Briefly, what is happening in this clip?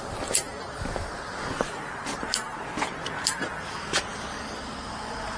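Sharp clicks from a small hand tool worked in the hand, about eight in all at uneven gaps.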